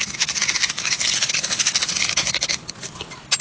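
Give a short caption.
Brush scrubbing sand off a freshly cast aluminium piece: rapid rasping scratches in three bursts.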